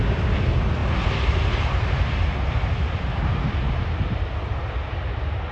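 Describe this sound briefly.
A Boeing 777's jet engines during landing and rollout, over a steady deep rumble.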